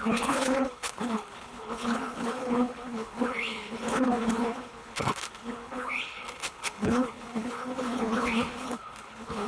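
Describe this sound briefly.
Bees buzzing as they fly in and out of a wooden hive entrance. The hum swells and fades as single bees pass close, with occasional sharp ticks.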